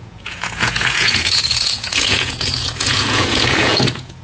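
Metal keychain hardware (split rings, chains and small charms on resin pendants) jingling and clinking as the keychains are picked up and moved by hand, with a run of quick clicks that stops about four seconds in.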